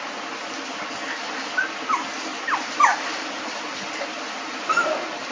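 Young puppies whimpering as they nurse: short high squeaks that fall in pitch, four in quick succession about one and a half to two and a half seconds in and one more about four and a half seconds in, over a steady background hum.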